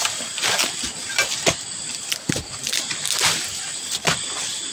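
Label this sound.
hoe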